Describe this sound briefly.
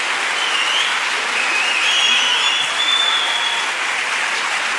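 Large audience applauding, with a few cheering shouts over the clapping.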